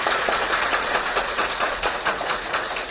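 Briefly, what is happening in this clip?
Audience applauding, breaking out all at once and slowly dying down.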